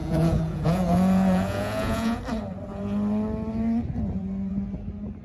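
Competition car's engine accelerating hard through the gears on a sprint run, climbing in pitch and dropping at three upshifts, then fading away as the car passes on.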